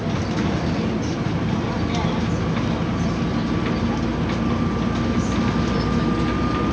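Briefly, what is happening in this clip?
Cabin sound of a Volvo B7RLE single-deck bus on the move.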